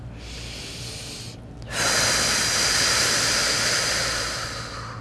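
A woman breathing audibly: a faint slow inhale, then from about two seconds in a long, louder exhale of about three seconds that tapers off near the end.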